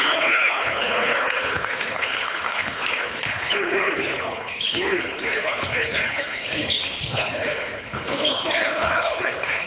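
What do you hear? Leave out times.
Basketball bouncing and dribbling on a hardwood gym floor during a scrimmage, mixed with players' shouts and calls echoing in the large gym.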